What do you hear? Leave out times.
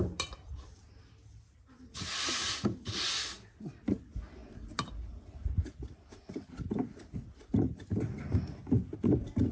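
Hands patting and pressing a ball of dough flat on a floured wooden board.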